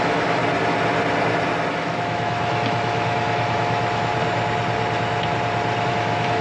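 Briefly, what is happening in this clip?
Vehicle engine running steadily with a constant hum.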